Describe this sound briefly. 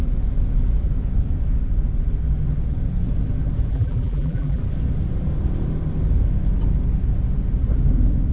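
Steady low rumble of a car driving through city streets: engine and road noise, with a few faint, brief high-pitched sounds.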